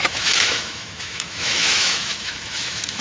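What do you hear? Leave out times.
Turnip tops being cut off with a knife.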